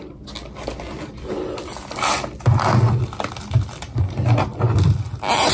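A stiff clear plastic lid on a Hershey's Colliders dessert cup being pried and twisted off with effort: plastic crackling and rustling with sharp clicks, the loudest crackle about two and a half seconds in. The lid is stuck tight and hard to remove.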